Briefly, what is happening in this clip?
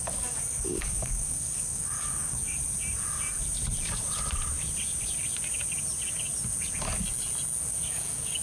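Steady high-pitched insect trilling, with scattered bird chirps over it and a few short knocks.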